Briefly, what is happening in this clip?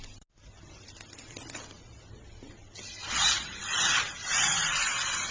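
Kyosho Mini-Z buggy with a brushless motor driving fast across a hard plank floor: a hissing rush of tyres and drivetrain.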